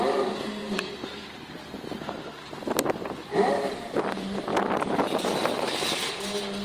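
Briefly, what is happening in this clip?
Porsche Carrera GT's V10 engine running and being revved in short blips, its pitch stepping up and holding before dropping back, with people talking nearby.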